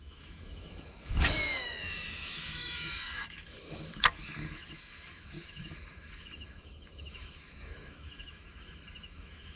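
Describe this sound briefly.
Outdoor pond-side ambience: insects chirring steadily in a pulsing rhythm, with wind rumbling on the microphone.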